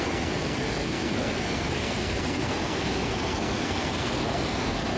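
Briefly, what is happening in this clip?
Düden Waterfall: a steady, unbroken rush of falling water.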